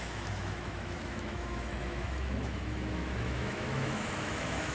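Road traffic on a city street: cars driving past close by, a steady low engine rumble with tyre noise.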